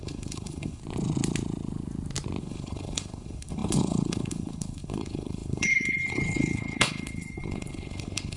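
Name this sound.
cat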